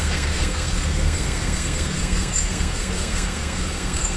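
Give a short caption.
Countryside ambience.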